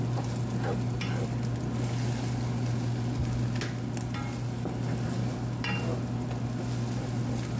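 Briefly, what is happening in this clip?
Beaten eggs sizzling in a hot honeycomb-textured stainless frying pan as a wooden spatula stirs and scrapes them into scrambled eggs. The spatula knocks sharply against the pan a few times.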